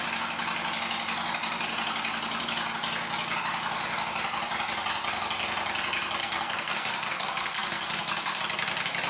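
A 2005 Honda VTX 1300R's V-twin engine idling steadily through aftermarket exhaust pipes.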